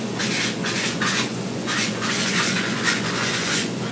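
Marker pen writing on a whiteboard: a quick run of short, faint scratching strokes as a word is written out.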